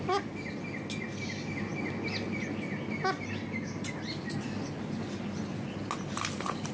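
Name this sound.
parakeet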